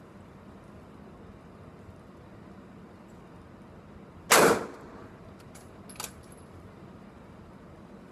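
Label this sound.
rifle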